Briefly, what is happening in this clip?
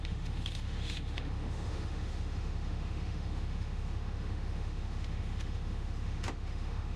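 Car engine idling, heard from inside the cabin as a steady low rumble.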